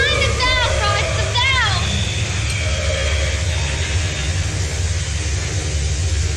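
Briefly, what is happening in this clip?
A horror film's soundtrack: a low, steady rumbling drone.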